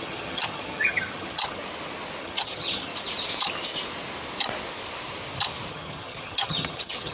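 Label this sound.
birdsong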